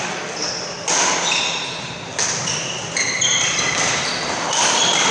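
Badminton rally sounds: a few sharp strikes of racket on shuttlecock, among short high squeaks of court shoes on the sports-hall floor, with echo after the strikes.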